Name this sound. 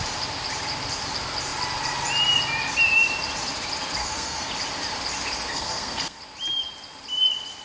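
bulbul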